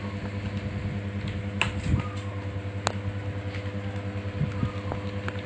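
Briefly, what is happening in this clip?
A kitten batting at a plastic tower-of-tracks ball toy: scattered light clicks and taps of paws and the ball against the plastic tracks, irregular throughout, over a steady low hum.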